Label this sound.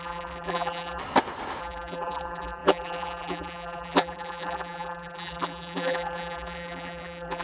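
tennis ball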